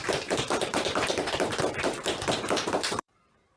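Applause: several people clapping, dense and quick, that stops abruptly about three seconds in.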